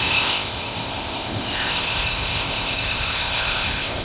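HiKOKI table saw ripping a perforated hardboard sheet. The blade cuts noisily twice: a short stretch at the start, then about two and a half seconds more after a brief lull. The cutting noise fades near the end.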